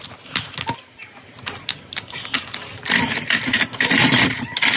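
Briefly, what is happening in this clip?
Hands handling a ring binder and its plastic-sleeved tracker page: bursts of clicking, tapping and rustling as long fingernails tap on the page and plastic.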